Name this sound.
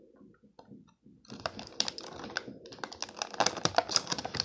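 scissors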